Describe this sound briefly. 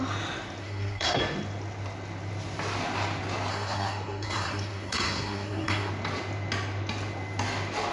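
Cookware clatter: a utensil stirring and scraping in a pan on the stove.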